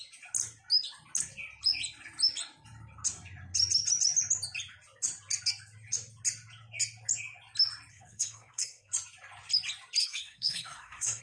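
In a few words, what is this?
sunbird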